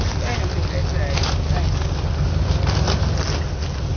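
Wind buffeting a phone's microphone in a steady low rumble, with brief rustles from fingers handling the phone and faint voices.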